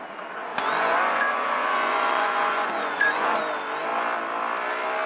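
Can-Am side-by-side race UTV engine running hard under load, heard from inside the cab. It gets louder about a second in, and its pitch dips and climbs back a couple of times around the middle.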